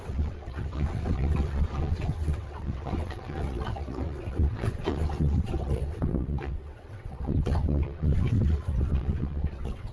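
Wind buffeting the microphone on a small boat in choppy water, with a gusty, uneven rumble. Irregular knocks come as the herring net is hauled in over the side.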